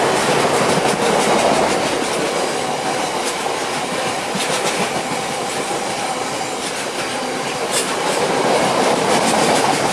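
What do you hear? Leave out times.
Freight train passing close by.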